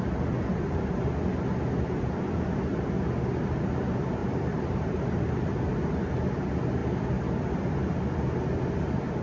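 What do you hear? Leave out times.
Steady cabin noise inside an Embraer ERJ145 in flight: the even drone of its Rolls-Royce AE3007 turbofans mixed with rushing airflow, a deep rumble that does not change.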